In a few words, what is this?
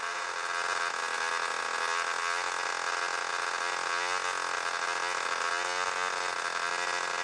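model aircraft engine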